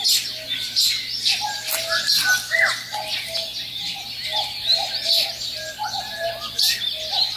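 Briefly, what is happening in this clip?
Small birds chirping and calling in rapid, overlapping bursts, with a short repeated call note among them.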